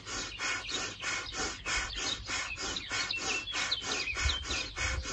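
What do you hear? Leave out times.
Kundalini breath of fire.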